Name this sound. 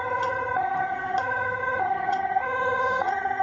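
ambulance siren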